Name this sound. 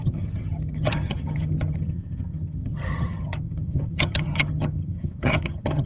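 ratchet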